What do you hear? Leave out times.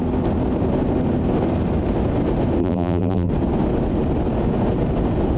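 Mazda RX-8 at a steady expressway cruise, heard inside the cabin: an even wash of tyre and road noise over the drone of its twin-rotor rotary engine. A low hum fades out and comes back a few times.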